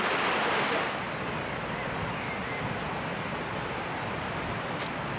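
Floodwater in a swollen stream rushing down its concrete-walled channel: a steady rush of water that becomes quieter and duller about a second in.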